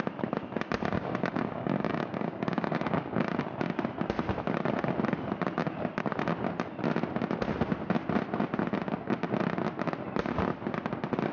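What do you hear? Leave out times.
Daytime display fireworks.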